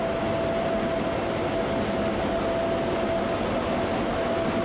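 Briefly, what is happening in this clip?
ChS4 electric locomotive running with a loud, steady fan noise and a steady whine as it moves off slowly with its passenger train.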